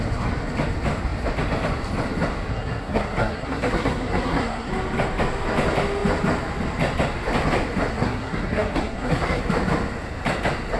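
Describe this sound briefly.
A coupled JR West 221 series and 223 series electric train pulling out of a station and passing close by: the motors give a whine that rises in pitch as the train gathers speed, over the wheels clacking steadily across rail joints.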